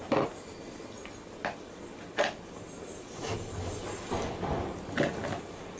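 Sharp plastic clacks as the lid of a Butterfly hand chopper is taken off its jar and set down, the first one loud, then a few single knocks. After that comes soft rustling and knocking as pieces of cut onion are gathered on the chopping board and dropped into the jar.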